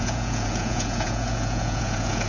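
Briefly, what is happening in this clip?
Deutz-Fahr Agrolux 80 tractor's four-cylinder diesel engine running steadily under PTO load while it drives a Maschio Terminator flail shredder, whose rotor chops cassava stalks into mulch in a continuous dense noise.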